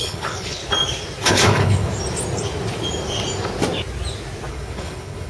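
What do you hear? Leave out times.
Corrugated sheet-metal gate.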